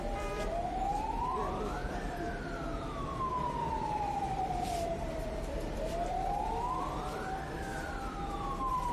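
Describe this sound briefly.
Fire engine siren wailing slowly: a quick rise.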